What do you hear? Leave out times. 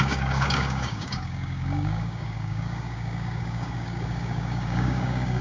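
JCB 3DX backhoe loader's diesel engine running under load as its front bucket pushes and spreads loose stones, with the scrape and clatter of rock underneath.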